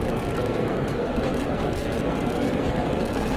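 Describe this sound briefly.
Steady road noise inside a moving car: tyre and engine rumble while driving at road speed.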